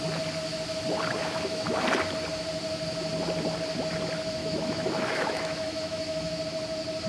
Saintes-Maries-de-la-Mer, Frankreich - Château d'Avignon en Camargue - Water bubbling in the canal, 'Le domaine des murmures # 1'
Château d'Avignon en Camargue - Water bubbling in the canal, 'Le domaine des murmures # 1'.
From July, 19th, to Octobre, 19th in 2014, there is a pretty fine sound art exhibiton at the Château d'Avignon en Camargue. Titled 'Le domaine des murmures # 1', several site-specific sound works turn the parc and some of the outbuildings into a pulsating soundscape. Visitors are invited to explore the works of twelve different artists.
In this particular recording, you will hear the sound of water bubbling in one of the canals, the drone of the water pump from the machine hall nearby, the chatter and laughter of some Italian visitors as well as the sonic contributions of several unidentified crickets, and, in the distance, perhaps some sounds from art works by Julien Clauss, Emma Dusong, Arno Fabre, Franck Lesbros, and, last but not least, the total absence of sound from a silent installation by Emmanuel Lagarrigue in the machine hall.
[Hi-MD-recorder Sony MZ-NH900, Beyerdynamic MCE 82]
Saintes-Maries-de-la-Mer, France